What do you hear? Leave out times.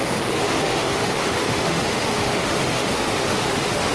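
A mountain creek running high with snowmelt, rushing and splashing over rocks in small cascades: a steady, even roar of water.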